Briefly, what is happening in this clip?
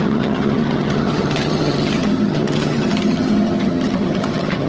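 Camping-car engine running steadily while driving, heard from inside the cab.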